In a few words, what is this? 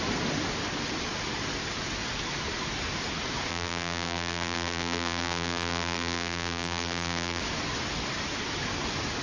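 ocean waves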